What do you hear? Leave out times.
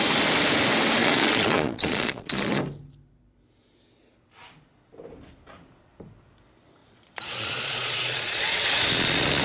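Cordless drill with a twist bit of about a quarter inch boring guide holes through a Jeep TJ's sheet-metal hood, its motor whining steadily.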